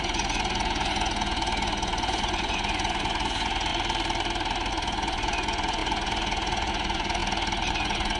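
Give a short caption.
Swaraj 843 XM tractor's three-cylinder diesel engine running at a steady speed.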